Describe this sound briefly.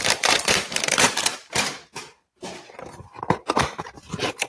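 Cardboard trading-card hanger boxes being cut and torn open by hand.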